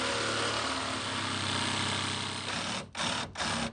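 Cordless reciprocating saw (Sawzall) cutting through a metal trailer crossbar, a loud, steady sawing noise over the motor's hum; near the end it stops and restarts three times in quick succession.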